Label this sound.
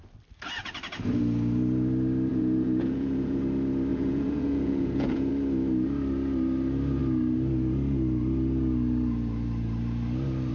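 motorcycle engine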